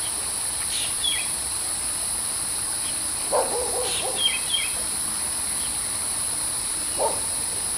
土角厝水上餐廳, 埔里鎮桃米里 - Bird and Stream
Bird and Stream, Bird calls, Dogs barking
Zoom H2n MS+XY
Puli Township, 水上巷, 12 June 2015, 05:58